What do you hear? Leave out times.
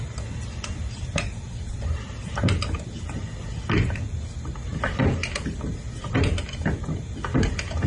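Hard plastic parts of a Flex Drive kayak pedal drive being handled and fitted by hand: irregular clicks and knocks.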